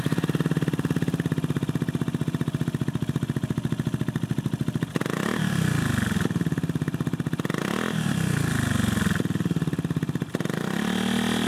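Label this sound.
scooter exhaust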